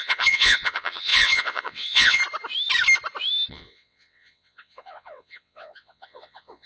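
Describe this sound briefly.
A pair of grey francolins calling.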